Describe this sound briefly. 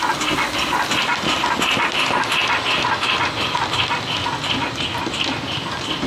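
The DCC sound decoder of a Hornby Large Prairie 61XX model steam tank locomotive, playing steam exhaust chuffs through its small speaker as the model runs.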